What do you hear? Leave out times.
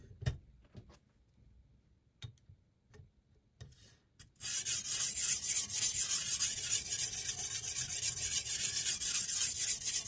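Sharpening stone on the guide rod of a Sytools Beast guided knife sharpener rasping along the steel edge of a chef's knife, in rapid scraping strokes. The strokes come in long runs with two pauses, where the knife clamp is turned over to the other side and a few clicks and a knock are heard.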